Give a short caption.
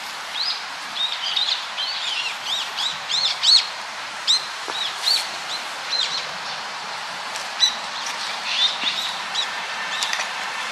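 Small birds chirping in quick runs of short high notes, over the steady rush of a flowing stream.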